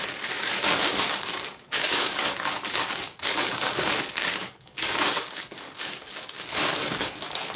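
Baking paper crinkling as hands press and smooth it down into a baking tray, in several long rustles with short breaks between them.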